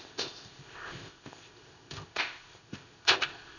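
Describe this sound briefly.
Scattered footsteps, knocks and clicks of someone moving about and handling equipment in a small room.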